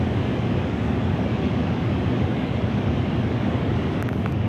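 Wind buffeting the phone's microphone on an open high-rise balcony: a steady, loud, low rushing rumble with no pauses.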